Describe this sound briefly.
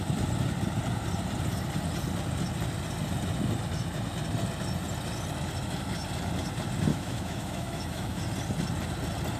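Two Kubota rice combine harvesters (a DC-105X and a DC-70) running steadily while stopped, their diesel engines giving a low, even drone with a faint higher whine above it.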